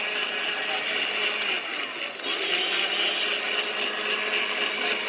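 Electric countertop blender motor running steadily, a constant whirring hum.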